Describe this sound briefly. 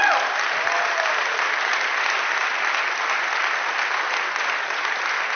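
Conference audience breaking into steady applause.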